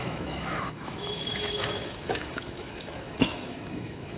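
Soft, close-miked wet chewing and mouth sounds from a person eating noodles and fried egg, with a few short clicks.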